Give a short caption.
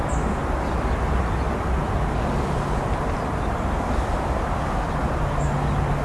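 Outdoor background ambience between trains: a steady low rumble with a few faint, brief bird chirps.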